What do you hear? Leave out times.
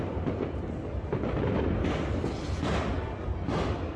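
Consumer aerial fireworks bursting: a string of irregular sharp bangs, each trailing off in echo.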